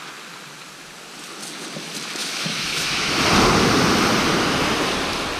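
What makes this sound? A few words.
waves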